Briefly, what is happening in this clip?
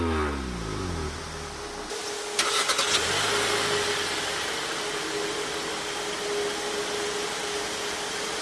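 Car engine revved up and down over and over.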